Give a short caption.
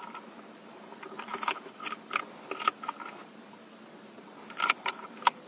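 Light clicks and taps of thin metal wire and a bench vise being handled by hand as the wire is bent.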